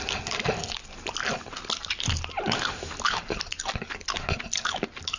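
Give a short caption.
Open-mouth chewing and lip smacking on baked chicken, close to the microphone: a dense, irregular run of sharp mouth clicks and bites.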